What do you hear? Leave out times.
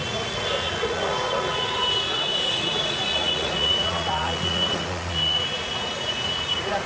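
Outdoor ambience: a steady low rumble like traffic, with indistinct voices and a faint, steady high-pitched whine.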